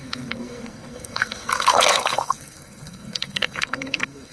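Water splashing and dripping: one louder splash about two seconds in, with scattered small clicks and drips around it.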